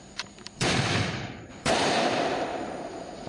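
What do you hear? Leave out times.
Aerial fireworks going off.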